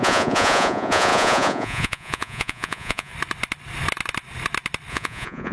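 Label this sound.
machine gun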